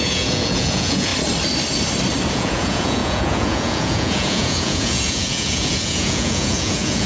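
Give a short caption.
Freight cars rolling past on a curve: a steady rumble of steel wheels on rail, with high-pitched flange squeal coming and going.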